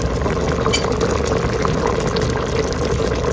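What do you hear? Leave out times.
Coconut milk simmering and bubbling in a stainless steel pot with glutinous rice balls (bilo-bilo), over a steady low hum.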